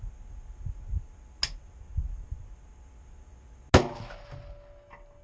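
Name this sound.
gunshot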